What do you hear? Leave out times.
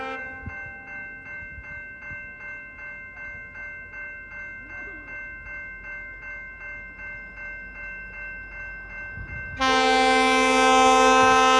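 Level-crossing warning bells ringing steadily at a quick, even beat while a GO Transit MP40 diesel locomotive approaches.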